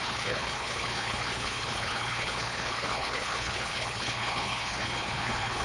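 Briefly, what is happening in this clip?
Fire apparatus diesel engine running steadily under load, driving the pump that feeds the flowing hose lines, with a constant low hum.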